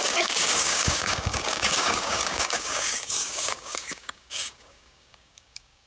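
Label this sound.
bubble wrap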